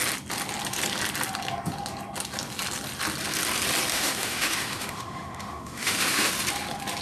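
Clear plastic film crinkling and rustling as the foam air filter is pulled out of its plastic bags by hand, easing off briefly about five seconds in.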